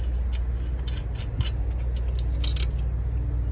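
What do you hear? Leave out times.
Light metallic clicks and clinks of steel nylon-locking nuts and washers being handled and threaded by hand onto the studs of a metal bracket.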